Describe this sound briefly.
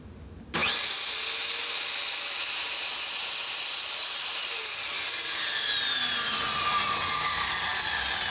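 Handheld electric circular saw starting abruptly and cutting metal frame stock, with a loud high whine and a harsh cutting noise.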